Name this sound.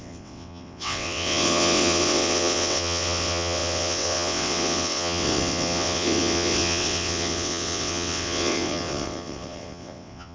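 hand mixer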